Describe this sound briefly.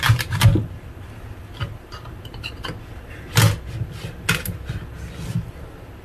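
Metal fork scraping roasted pumpkin flesh into noodle-like strands, its tines clicking and tapping against the rind.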